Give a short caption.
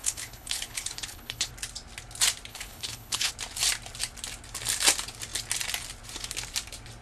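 Hands handling trading cards and their pack wrappers: wrapper crinkling and tearing, with scattered short clicks and snaps as cards slide and tap against each other.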